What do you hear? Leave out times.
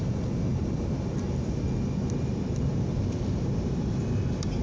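Steady low roar of an Airbus A330's engines and airflow heard from inside the passenger cabin on the landing approach.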